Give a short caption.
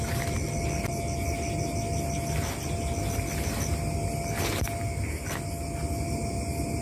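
Night-time forest insects calling together: several steady high trills.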